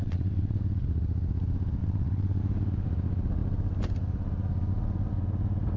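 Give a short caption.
Honda Africa Twin's parallel-twin engine running, heard close up from the rear luggage box.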